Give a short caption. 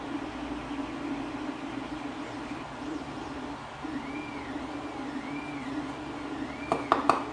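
Hard plastic parts being handled during gluing.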